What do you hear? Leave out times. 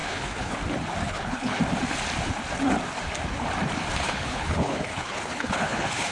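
Wind buffeting the camcorder microphone over a steady rush of harbour water.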